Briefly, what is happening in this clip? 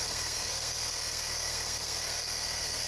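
A 2009 Peterbilt's Cummins inline-six diesel engine idling steadily, a low rumble under a constant high whine.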